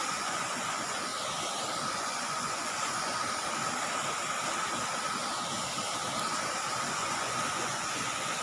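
Steady hiss of rain and running floodwater, even and unbroken, with a thin steady high tone above it.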